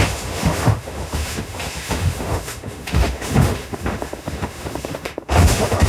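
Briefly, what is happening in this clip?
Thumps, knocks and rustling of people moving and landing on an air mattress.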